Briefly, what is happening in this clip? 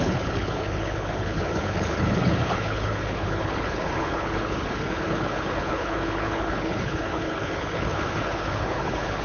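Carlton tracked stump grinder running steadily at working speed while its cutter wheel grinds into a stump.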